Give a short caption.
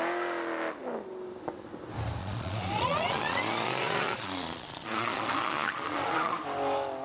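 Cadillac V-series performance cars accelerating hard one after another, their engines revving up and down through the gears as they pass.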